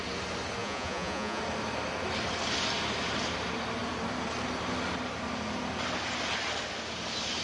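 Diesel engines of scrap-handling machines running steadily, with a few short bursts of higher hiss over the engine note.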